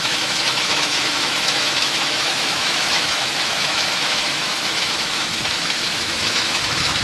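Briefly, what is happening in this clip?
Crushed stone pouring out of a steel tipper semitrailer's raised body: a steady rushing hiss of gravel sliding and spilling onto the heap. The truck's diesel engine runs underneath, driving the tipping hydraulics.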